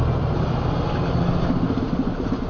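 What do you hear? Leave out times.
Diesel engine of a semi truck pulling loaded double trailers.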